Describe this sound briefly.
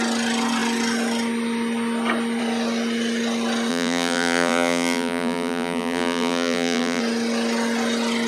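Grizzly G0766 wood lathe running with a steady hum while a bowl gouge cuts a spinning cast-resin disc, a continuous rough scraping of the tool shaving off resin.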